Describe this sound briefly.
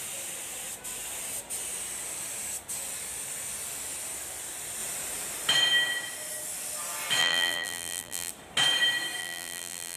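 Compressed-air paint spray gun hissing steadily while spray-painting.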